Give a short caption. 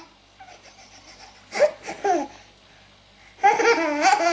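A baby laughing hysterically in three bursts.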